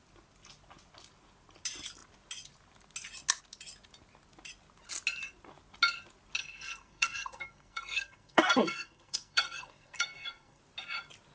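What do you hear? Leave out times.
Spoon and fork clinking and scraping against a plate while eating, in many light, irregular clinks.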